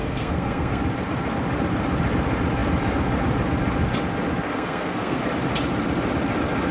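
Diesel-electric locomotive pulling a passenger train away from a standstill, its engine running with a steady low rumble and hum. A few short, sharp clicks sound at irregular intervals.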